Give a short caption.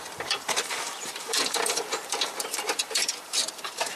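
Scattered, irregular sharp clicks and taps as a new brake line is pulled through and worked into place, the metal tubing and the locking pliers clamped on it knocking against parts.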